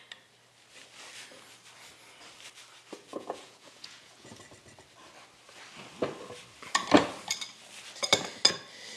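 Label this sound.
nut and bolt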